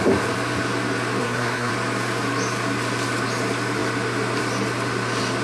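A steady low electrical or mechanical hum with a faint background hiss, and a single soft knock just after the start.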